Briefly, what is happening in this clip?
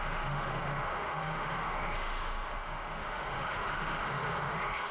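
Demolition derby car's engine running and revving, heard from inside the stripped-out cabin, with a few sudden knocks of metal-on-metal hits.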